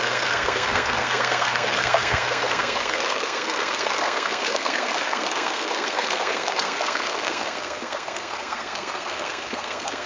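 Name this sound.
creek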